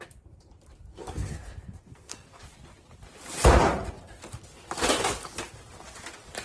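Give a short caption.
A large cardboard box holding a boxed workbench being slid and handled.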